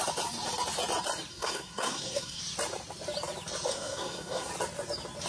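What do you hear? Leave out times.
Rooster clucking and squawking in short, irregular calls.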